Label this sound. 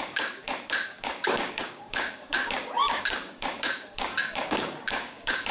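tapping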